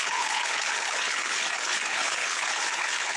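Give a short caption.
Audience applauding steadily, dense clapping throughout.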